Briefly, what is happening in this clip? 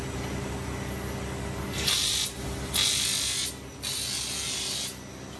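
Arc welding on a cracked aluminium alloy car wheel: a steady machine hum.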